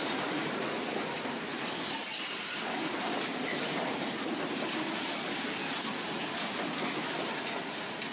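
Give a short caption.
Freight cars of a passing train rolling by, steel wheels clacking over the rail joints and the crossing with a steady rumble.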